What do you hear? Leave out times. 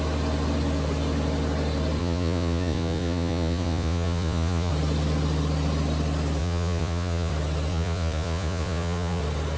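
Kubota BX2380 sub-compact tractor's three-cylinder diesel running steadily under load, driving a front-mounted Kubota BX2816 snowblower as it throws snow.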